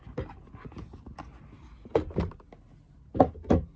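Small cardboard box being opened by hand on a wooden table: the lid lifted off and the box handled, giving scattered soft knocks and cardboard scrapes, with two sharper knocks near the end.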